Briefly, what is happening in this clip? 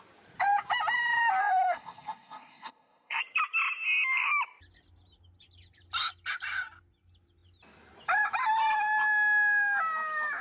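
Roosters crowing.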